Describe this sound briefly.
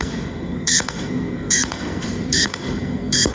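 Cold welding machine firing short arc pulses from its tungsten needle while filler wire is fed onto a metal ring.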